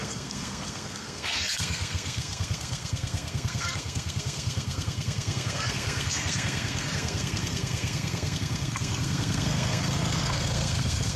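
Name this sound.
engine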